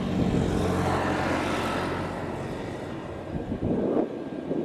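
CFM56-powered Airbus A320-214 jet on final approach: a broad rushing engine noise with a low hum under it, swelling over the first couple of seconds and easing off by about three seconds in. Near the end, wind gusts buffet the microphone.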